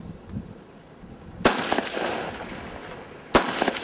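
Pistol shots fired at a target from 25 metres: two sharp shots about two seconds apart, each trailing off in a long echo, and a fainter shot just before the end.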